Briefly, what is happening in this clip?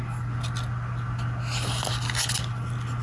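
Paper and a small cardboard box being handled, rustling with scattered light clicks and taps over a steady low hum.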